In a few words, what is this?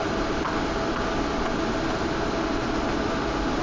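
machine hum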